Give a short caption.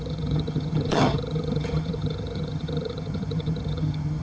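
A person moving about and settling onto a low stool.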